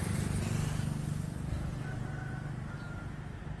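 A motor vehicle engine running steadily at low revs, a low hum that grows slightly fainter toward the end.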